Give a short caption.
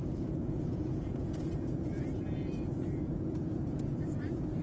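Steady cabin noise of a Boeing 737-8 in flight, heard from a window seat: a constant low drone of its CFM LEAP-1B engines and the airflow past the fuselage.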